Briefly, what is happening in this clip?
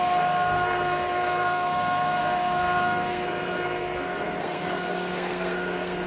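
Electric RC helicopter (Align T-Rex 500 in an EC 135 scale body with a four-blade rotor head) running, a steady high motor and gear whine with rotor noise.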